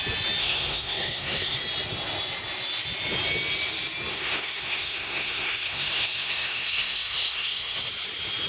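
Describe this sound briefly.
MiG-21 LanceR jet engine spooling up.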